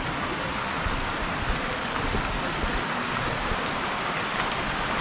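Shallow stream running over stones: a steady rush of water.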